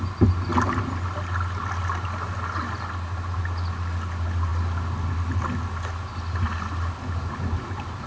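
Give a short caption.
Kayak paddling: the paddle blades dip and splash, and water drips steadily, with a few sharp knocks scattered through.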